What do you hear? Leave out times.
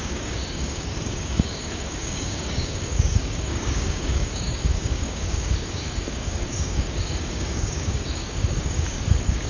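Steady high-pitched insect drone from the surrounding vegetation.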